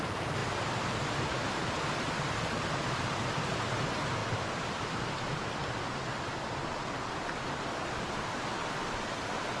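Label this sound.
waterfall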